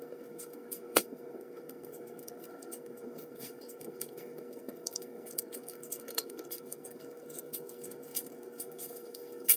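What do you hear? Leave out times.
Spatula and spoon clicking and scraping against an enameled cast-iron pot as chunky peach and mango filling is stirred, with a few sharper knocks, over a steady hum.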